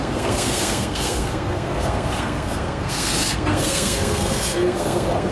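Marker pen drawn along a clear plastic ruler on pattern paper: several short, scratchy strokes, each about half a second long.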